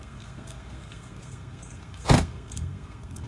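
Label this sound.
hearse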